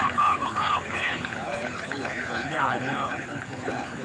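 Indistinct voices of players and spectators calling out during a soccer match, loudest in the first half second, with no clear words.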